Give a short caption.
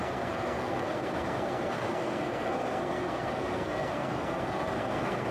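CC 206 diesel-electric locomotive moving slowly with its train, engine and wheel noise a steady rumble.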